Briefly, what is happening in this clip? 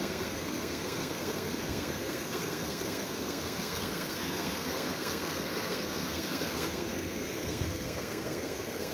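Shallow creek water running over rocks, a steady, even wash of sound.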